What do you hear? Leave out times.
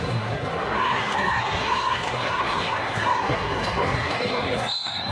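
Many indistinct voices of volleyball players and spectators calling out and chattering in a large gym hall, with volleyballs bouncing on the hardwood floor.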